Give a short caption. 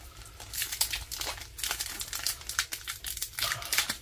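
Foil wrapper of a Pokémon trading card booster pack crinkling and crackling in the hands as it is handled and torn open across the top.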